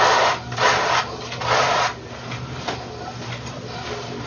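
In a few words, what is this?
hairbrush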